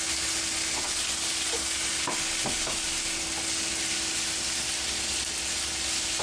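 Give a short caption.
Pork loin, pea shoots and komatsuna sizzling steadily in a hot nonstick frying pan as they are stir-fried with chopsticks. There are a few scattered clicks and knocks of the chopsticks and pan.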